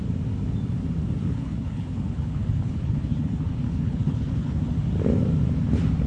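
Several motorcycles riding slowly past at low revs, their engines running steadily and getting louder near the end, with a few brief bursts of throttle.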